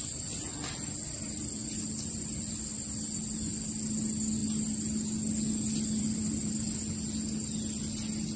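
Steady high-pitched trill of insects calling, typical of crickets or katydids, with a low steady hum joining about one and a half seconds in.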